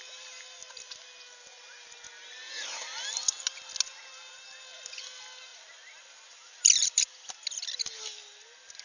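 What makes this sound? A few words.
spray bottle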